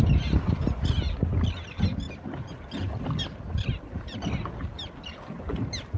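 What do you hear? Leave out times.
Choppy sea water slapping against a small boat.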